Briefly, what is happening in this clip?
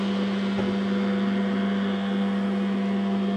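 Boat motor running at a steady speed while towing a water skier: a constant drone that holds one pitch throughout.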